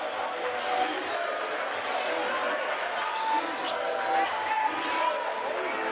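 Live basketball play on a hardwood court: a ball dribbling with scattered knocks, brief high sneaker squeaks, and a steady murmur of crowd and voices in the arena.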